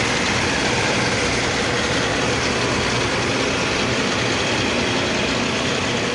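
Claas Consul combine harvester running close by while harvesting barley: its engine and threshing machinery make a loud, steady drone with a few held tones.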